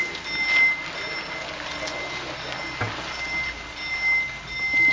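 Level crossing warning bells ringing on one high tone that swells and fades over and over, warning of an approaching train. A small car rumbles across the crossing close by, with a knock about three seconds in.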